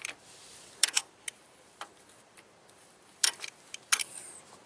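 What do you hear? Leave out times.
Irregular sharp metallic clicks and clinks of a 19 mm socket wrench being worked on a drain plug of a Ural motorcycle, tightening it down with a new washer.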